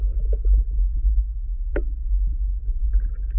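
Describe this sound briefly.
Dull underwater rumble of water moving past a camera on a speargun as a freediver swims.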